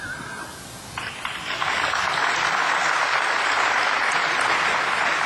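Audience applauding in a large hall. It starts about half a second in, swells quickly and then keeps up steadily.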